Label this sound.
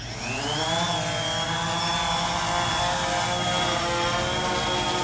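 drone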